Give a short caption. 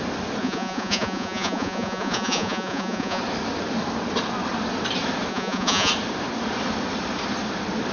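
Restaurant kitchen noise: a steady rush of running kitchen equipment, with scattered sharp clinks of dishes and utensils.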